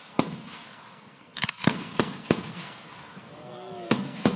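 Aerial firework shells bursting: a sharp bang about half a second in, a quick run of bangs around two seconds in, and two more near the end, each trailing off in an echo.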